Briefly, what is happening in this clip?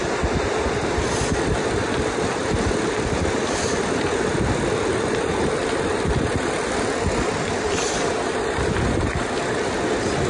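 Yamaha YPJ-TC e-bike rolling along an asphalt road: a steady hum of tyre and wind noise, with a few light clicks.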